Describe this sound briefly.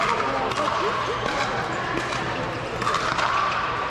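Pickleball paddles hitting plastic balls on nearby courts: irregular sharp pops, over a background of people's voices chattering.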